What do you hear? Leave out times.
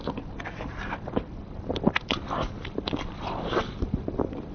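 Close-miked eating of a cream cake with chocolate cookie crumbs: chewing and wet mouth sounds with many short sharp clicks.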